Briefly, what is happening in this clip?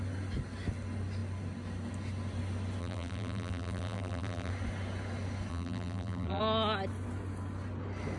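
A motor runs with a steady low hum throughout.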